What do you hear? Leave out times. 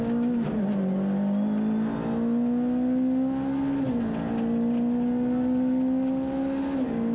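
Ford Fiesta R2 rally car's engine heard from inside the cabin, held at high revs at full stage pace. The pitch dips briefly and climbs back up again and again as the driver shifts gears and lifts for corners.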